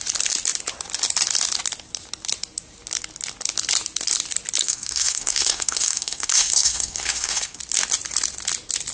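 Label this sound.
snack wrapper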